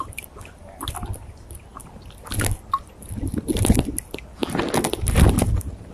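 Irregular crunching and rustling handling noise from an angler wading among dry reeds, with three louder clusters about a second or so apart.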